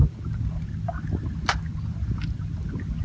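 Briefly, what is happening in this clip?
Steady low rumble of a boat out on the open water.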